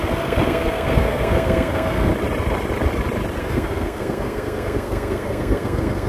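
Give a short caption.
Steady running noise of a moving road vehicle: engine hum mixed with wind and road rumble, heaviest in the low end.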